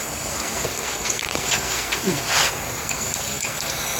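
Handling of a plastic radio-controlled car: a short cluster of sharp clicks and knocks about one and a half seconds in, then a few lighter ticks.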